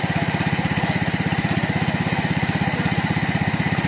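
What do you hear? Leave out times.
Small petrol-engine water pump running steadily at constant speed, pumping water out of a pond.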